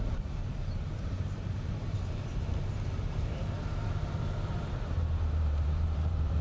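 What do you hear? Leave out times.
Tour bus engine and road noise heard from inside the cabin while driving.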